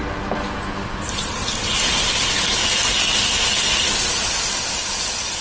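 Water spraying from a handheld spray nozzle into a ceramic garden pot: a steady hiss that starts about half a second in and cuts off suddenly near the end.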